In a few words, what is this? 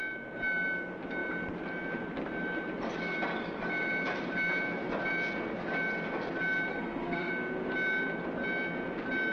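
ship alarm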